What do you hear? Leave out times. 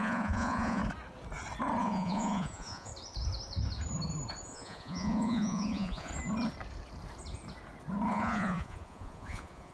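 A dog growling in play while tugging at a rope swing.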